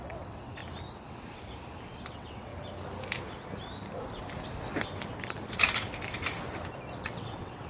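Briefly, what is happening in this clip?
Footsteps and handling noise from someone walking on concrete with a handheld camera: irregular sharp clicks and scuffs over quiet outdoor air.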